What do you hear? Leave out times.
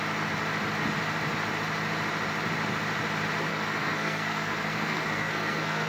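Engine of a small passenger motor launch running steadily under way, with water rushing along the hull.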